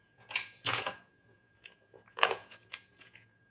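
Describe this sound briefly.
Plastic speedometer (instrument cluster) housing being taken apart by hand and with a screwdriver: irregular clicks and knocks of the screwdriver and plastic case as the screws come out and the cover is lifted off.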